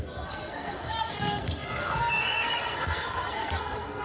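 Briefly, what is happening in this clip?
Indoor volleyball play in a large gym: the ball is struck and slapped, sneakers squeak on the hardwood floor, and players call out.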